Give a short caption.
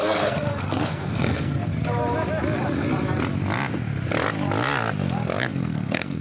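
Several dirt bike engines idling and revving as the bikes pull away one after another, with people's voices mixed in.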